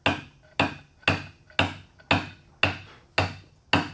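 Wooden mallet striking a chisel, chopping a round-cornered mortise square: steady, even blows, about two a second.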